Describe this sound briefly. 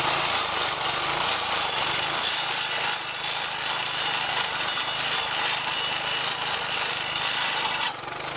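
Homemade stump grinder built from a lawn edger: its Briggs & Stratton 4.5 hp vertical-shaft engine runs under load while the 10-inch carbide-tipped saw blade grinds into a hard mulberry stump.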